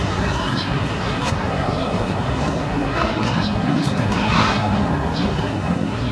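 Outdoor street ambience: a steady low traffic rumble, with scattered short high chirps of small birds.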